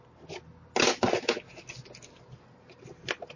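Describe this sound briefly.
Cardboard shipping box being handled and turned over on a table.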